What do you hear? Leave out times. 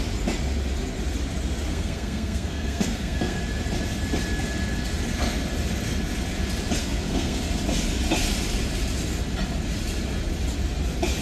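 Freight train cars rolling past: tank cars and covered hoppers rumbling along with wheels clicking over rail joints.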